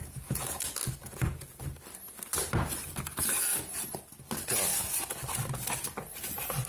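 Cardboard packaging being handled and opened: flaps folded and slid out, with irregular sharp clicks and two louder swishes of cardboard sliding against cardboard about three and a half and five seconds in.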